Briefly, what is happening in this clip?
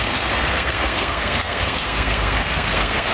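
Rain falling steadily in a dense, even hiss.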